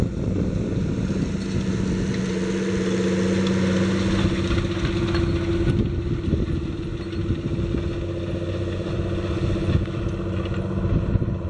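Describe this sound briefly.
Tractor engine running steadily under load as it pulls a Köckerling Rebell T600 classic disc harrow through stubble, with the rumble and clatter of the discs and roller working the soil.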